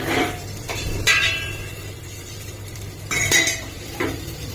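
Metal cookware clinking and knocking against a hammered metal cooking pot: four sharp, ringing clinks spread out, the loudest knock near the end, as the pot of curry holding a hot coal is covered with a metal plate to trap the smoke.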